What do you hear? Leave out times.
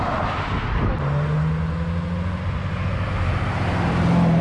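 A motorcycle passing on the road: its engine note holds steady and grows louder as it approaches, over tyre and road noise from passing traffic.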